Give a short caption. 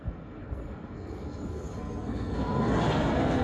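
Amtrak passenger train approaching and crossing a railway overpass.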